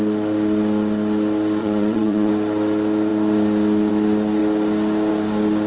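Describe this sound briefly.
de Havilland Canada DHC-6 Twin Otter's two PT6A turboprop engines heard from inside the cockpit, power coming up for takeoff.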